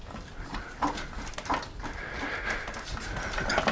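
Light scattered clicks and knocks of hands handling a mobility scooter's tiller assembly, with a quick run of clicks near the end.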